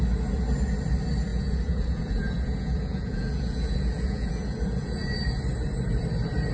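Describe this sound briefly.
Freight train of open-top hopper cars rolling past a level crossing: a steady rumble of wheels on the rails, heard from inside a car.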